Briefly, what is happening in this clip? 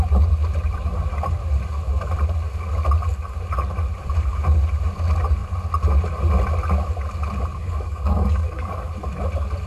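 Wind buffeting the microphone in a deep, gusty rumble, over water rushing and slapping along a small trimaran's hull as it sails.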